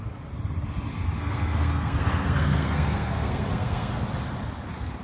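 A vehicle driving past on snowy highway. Its engine and tyre noise swells to a peak about halfway through and then fades, over steady wind noise on the microphone.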